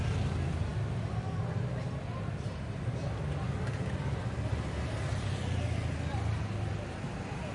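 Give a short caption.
Street traffic: motor scooters and cars running along the road under a steady low rumble.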